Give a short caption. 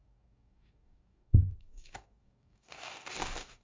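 Kitchen handling sounds.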